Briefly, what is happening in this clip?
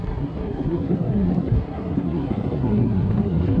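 Wind buffeting an action camera's microphone: a steady low rumbling noise, with a few faint clicks.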